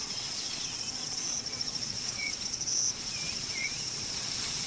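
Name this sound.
insects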